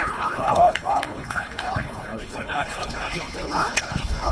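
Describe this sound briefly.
Raised voices shouting across a grass football pitch during open play, in two spells.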